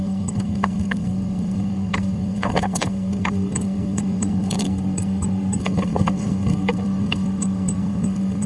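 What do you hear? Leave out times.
Handheld pen spot welder fusing nickel strip onto 21700 lithium-ion cells: a string of sharp, irregularly spaced snaps over a steady electrical hum, with runs of faint high ticks between them.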